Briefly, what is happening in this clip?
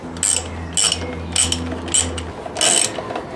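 Socket ratchet wrench clicking as a bolt is run in.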